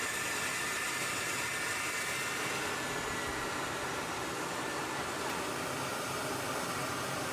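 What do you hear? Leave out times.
Jet engines running, heard from inside an aircraft's cockpit as a steady, dense rush.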